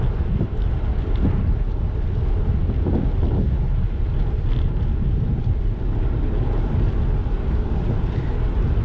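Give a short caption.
Wind buffeting the microphone of a bicycle-mounted GoPro Hero 12 while riding, a steady low rumbling hiss.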